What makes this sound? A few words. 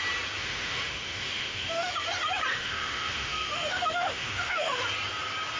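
blower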